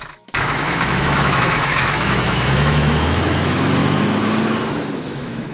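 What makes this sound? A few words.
truck engine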